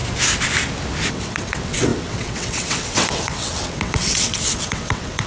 Sound effects > Objects / House appliances
Household objects for sound recognition game